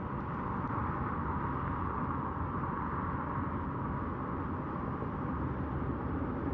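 Steady traffic noise: a continuous rush of tyres and engines with no single vehicle standing out and no breaks.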